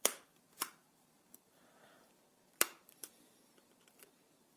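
Scissors snipping at the string that binds the feathers of a feather shuttlecock: four sharp snips in two pairs, with faint rustling in between.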